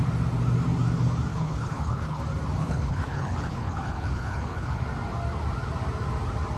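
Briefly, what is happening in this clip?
Emergency vehicle sirens wailing and yelping, their pitch wavering quickly while sliding slowly down and rising again several times, over a steady low rumble.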